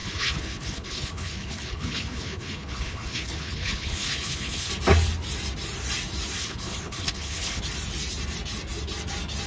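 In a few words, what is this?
sandpaper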